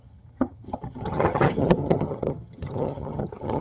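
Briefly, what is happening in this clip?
Hot engine oil from a Mercury 60 hp four-stroke outboard pouring out of the drain hole into an oil drain pan: a couple of small clicks as the drain plug comes free.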